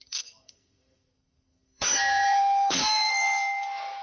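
Two 9mm pistol shots about a second apart from a Springfield Armory 1911, each followed by a steel target ringing, the ring fading over a second or two. A small click comes before the shots.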